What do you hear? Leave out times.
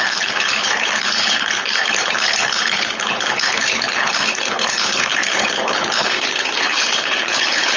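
Many glass marbles rolling through grooved wooden marble-run blocks: a continuous rolling rumble packed with small clicks and clacks as the marbles knock against each other and the wooden walls.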